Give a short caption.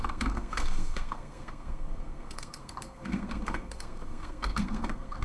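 Typing on a computer keyboard: irregular key clicks.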